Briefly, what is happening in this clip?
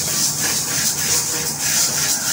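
Wooden spatula stirring white sesame seeds as they dry-roast in a metal kadai.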